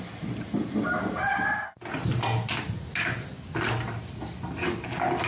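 A chicken calls briefly, about a second in. After that come irregular clattering knocks as boiled mangrove clam shells are stirred with a plastic spatula in a metal pot.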